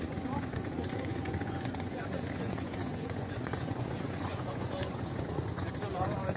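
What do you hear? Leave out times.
Busy city street ambience: passers-by talking as they walk by, over a steady hum of traffic and footsteps on the pavement.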